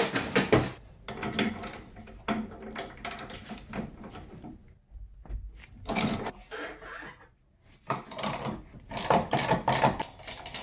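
Metal parts of a snowmobile chaincase clinking and rattling as the sprockets and drive chain are handled, in bursts of clicks with two short pauses past the middle.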